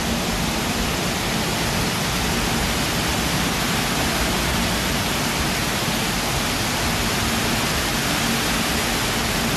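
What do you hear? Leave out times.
Seoul Line 4 subway train passing through the station without stopping: a steady rumble of steel wheels on rail with a constant low hum.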